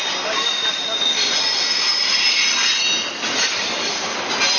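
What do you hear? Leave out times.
Double-stack intermodal freight train rolling past close by. Its steel wheels squeal in shifting high-pitched tones that come and go over the steady rolling clatter of the cars.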